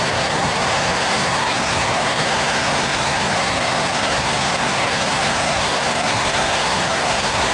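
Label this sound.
jet engine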